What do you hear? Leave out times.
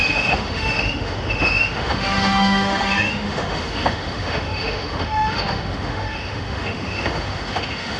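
Freight train of covered hoppers and tank cars rolling through a grade crossing: a steady rumble and clatter of steel wheels on rail, with frequent sharp wheel clicks.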